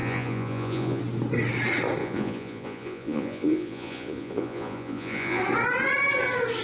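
A long wailing cry that rises and then falls in pitch, loudest about five and a half seconds in, after shorter cries earlier on.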